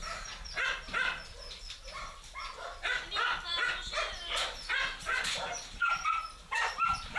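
Several dogs barking and yipping, repeated short barks one after another. Near the end there are a few loud thumps.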